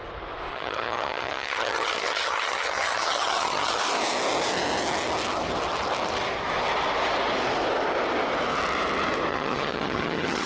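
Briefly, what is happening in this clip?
F-16 Fighting Falcon's single jet engine, ear-splitting loud as the fighter passes and climbs away.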